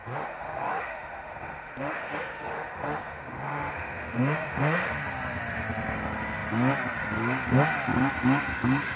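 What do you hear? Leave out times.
Snowmobile engine being ridden through snow, revving up and down again and again.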